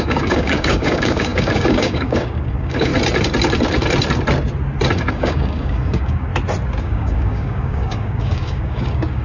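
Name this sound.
impact driver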